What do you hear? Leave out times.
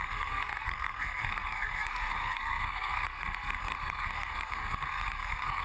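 Hobbyking Turnigy 1/10 brushless RC buggy driving over snow, heard from on board: a steady, unbroken whir of the motor and drivetrain mixed with tyre and chassis noise.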